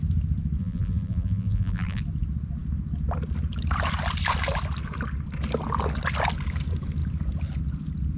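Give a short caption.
Boots squelching and sloshing through deep, wet mud and shallow water, in irregular splashes and sucking steps, over a steady low rumble.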